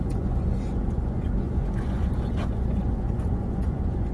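Steady low rumble inside a car cabin, typical of the engine idling or the air conditioning running, with a few faint clicks from chewing.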